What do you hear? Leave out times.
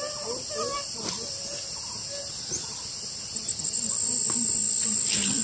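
Insects chirring steadily at a high pitch.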